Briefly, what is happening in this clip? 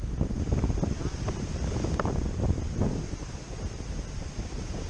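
Wind buffeting the action camera's microphone in paraglider flight.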